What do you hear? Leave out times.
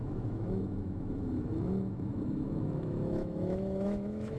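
2018 Audi RS3's turbocharged five-cylinder on a stage 2 flex-fuel tune, heard from inside the cabin at full throttle on track.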